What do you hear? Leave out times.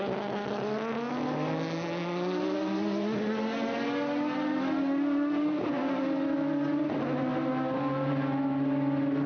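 Loud GT race car engines at speed, among them the Aston Martin V12 Vantage GT3's open-exhaust V12. The engine note climbs through the revs, drops at each gear change and falls away on lifting, over several separate passes.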